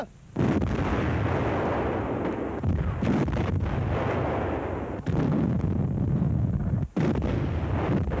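Battle soundtrack of artillery and gunfire: a dense, continuous rumble of firing and explosions, briefly broken twice. A short whistling tone comes just before it near the start.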